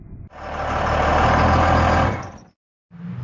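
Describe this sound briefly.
Dodge Ram 2500 truck's diesel engine.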